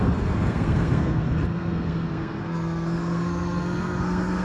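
Kawasaki Z800's inline-four engine running under way, its pitch rising slowly from about two seconds in, over heavy wind noise.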